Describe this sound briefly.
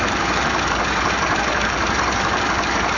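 Gardner diesel engine in a narrowboat's engine room running at idle, a steady beat of firing strokes under a dense mechanical clatter.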